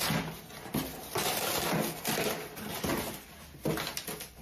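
Cardboard shipping box flaps being pulled open and brown packing paper crinkling and tearing, in a run of sharp crackling rustles.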